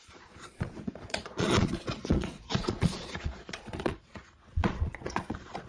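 Cardboard box being handled and its top flaps pulled open: irregular scraping, rustling and knocks of cardboard, with a sharp knock just after a short lull near the end.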